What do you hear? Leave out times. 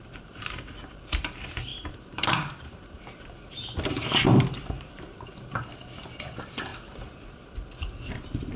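Irregular clicks, taps and clattering knocks of hand tools and shoe parts handled on a workbench during shoe resoling.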